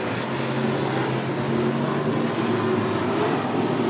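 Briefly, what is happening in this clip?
A field of street stock race cars running hard on a dirt oval, their engines under load.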